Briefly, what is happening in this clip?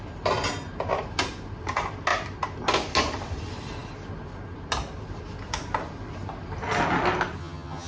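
Espresso gear being handled on a stainless steel counter: a run of separate clinks, clicks and knocks of metal and glass as a portafilter, a coffee canister and a cup are picked up and set down.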